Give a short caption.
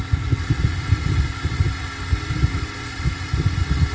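Low, irregular rumbling and soft thuds under a steady electrical hum: the background noise of an open microphone on a call.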